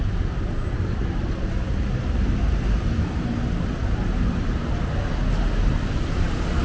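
Street traffic noise: a steady low rumble that stays level throughout, with no single vehicle standing out.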